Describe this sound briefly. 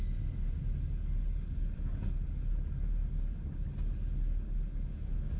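Steady low rumble of a moving vehicle, with no clear breaks.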